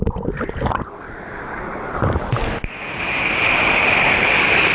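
Rushing water in a wild-water pool channel heard with the microphone under the surface: muffled splashing and bubbling in the first second, then a hiss of rushing water that grows steadily louder.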